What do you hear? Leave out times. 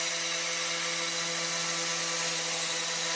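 A few faint handling clicks.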